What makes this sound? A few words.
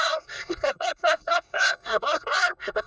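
laughter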